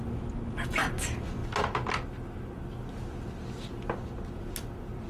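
Desk telephone handset being put down in its cradle: a few sharp clacks and knocks, over a steady low hum.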